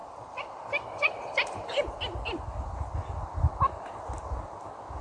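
A quick series of short, sharp animal calls, about ten within a few seconds, with a low rumble partway through.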